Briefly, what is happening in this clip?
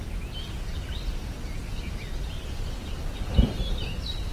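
Birds singing in short chirps and trills over a steady low rumble of outdoor background noise.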